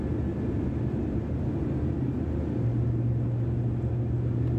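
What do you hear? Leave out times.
Steady road and engine noise heard from inside a truck's cab at highway speed.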